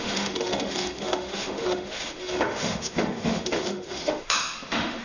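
Hand plane cutting shavings off the top face of a timber beam in a quick run of short strokes, flattening it to take a joint.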